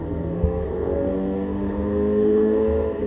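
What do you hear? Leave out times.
Volkswagen Golf GTI engine heard from inside the cabin under acceleration.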